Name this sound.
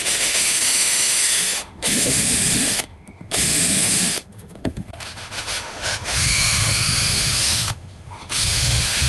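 cordless drill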